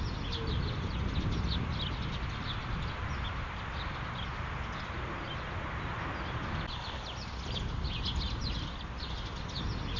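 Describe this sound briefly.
Open-field ambience: wind rumbling on the microphone, with small birds singing in quick high chirps that come in several bouts.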